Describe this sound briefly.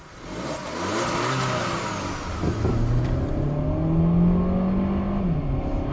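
Audi A3 Sedan's 1.4 TFSI four-cylinder turbocharged petrol engine under hard acceleration in a string of short clips, its note rising through each gear and dropping at the upshifts.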